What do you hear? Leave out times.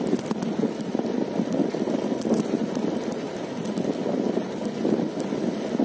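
Wind buffeting a phone microphone while riding a bicycle: a steady, rough rushing with faint scattered ticks.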